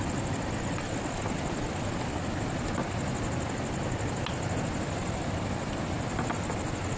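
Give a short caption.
Night insects chirring steadily and high over a soft background hiss.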